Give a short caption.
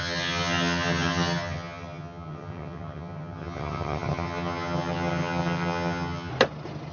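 Road traffic: a vehicle passes.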